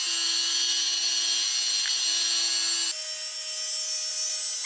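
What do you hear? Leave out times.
High-speed spindle of a pantograph engraving machine running while its small cutter engraves a plate.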